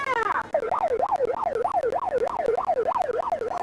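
Police car siren in a fast yelp, its pitch sweeping up and down about three times a second, starting under a second in.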